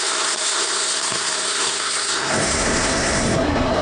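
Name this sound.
welder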